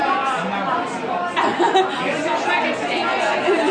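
Several people talking over one another in a room: background chatter with no single clear voice.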